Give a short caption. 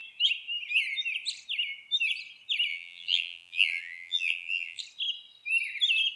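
Small birds chirping rapidly and continuously in short repeated notes.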